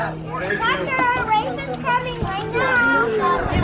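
Children playing and calling out, several high voices overlapping, over a steady low hum that stops shortly before the end.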